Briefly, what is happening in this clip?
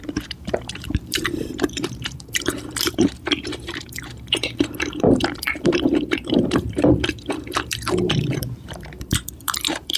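Close-up eating of big grilled oysters from the shell.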